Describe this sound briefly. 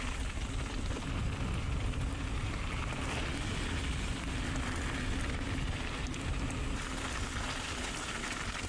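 Downhill mountain bike running fast over a rough, stony trail: a continuous rush of tyre and wind noise with many small clatters from stones and the bike's rattling parts.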